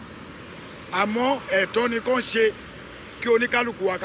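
A man talking in short phrases, with pauses between them filled by a steady background hum.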